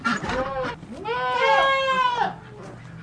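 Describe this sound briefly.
Nubian dairy goats bleating.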